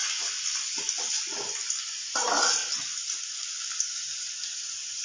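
Diced potatoes sizzling in hot mustard oil in a metal kadai, with repeated scrapes of a flat metal spatula against the pan as they are scooped out. The sizzle stops abruptly at the very end.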